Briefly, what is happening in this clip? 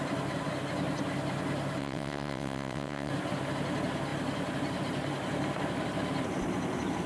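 A Jeep CJ's engine idling with a steady drone.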